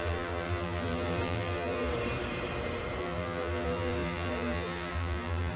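Railway train passing close by, with the steady rumble and rattle of its wheels on the rails.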